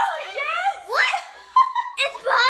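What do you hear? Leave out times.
A young girl's high-pitched excited squeals and laughter in swooping bursts.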